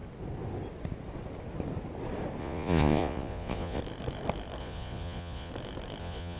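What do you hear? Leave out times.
Camera handling noise: faint rustling and scattered light clicks.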